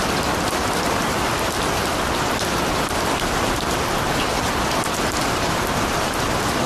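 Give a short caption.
Recorded rain falling steadily: an even hiss with many scattered sharp ticks of individual drops.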